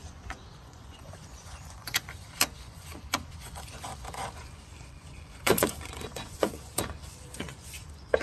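Scattered hard plastic clicks and knocks as a spill-proof funnel's blue adapter is pushed and twisted onto a coolant filler neck, with a cluster of them about two thirds of the way through, over a steady low hum.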